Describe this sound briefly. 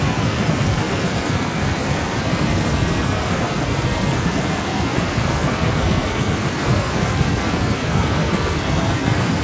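A forest stream flowing: a steady rush of running water, fullest in the low range, with no change.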